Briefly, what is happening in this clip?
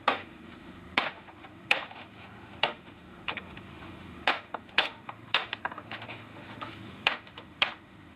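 Machete chopping dry wood into short lengths.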